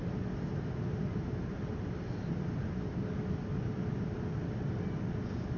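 Cabin noise inside a Boeing 787-9 airliner in flight: a steady rumble of airflow and Rolls-Royce Trent 1000 engines, with a faint steady tone running through it.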